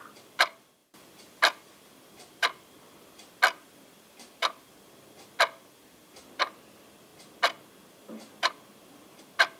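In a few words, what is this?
clock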